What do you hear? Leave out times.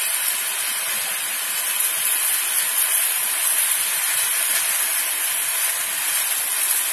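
Vegetables and bean curd sizzling steadily in a hot wok over a gas flame, with a metal spatula stirring and scraping through them and an occasional sharp knock against the pan.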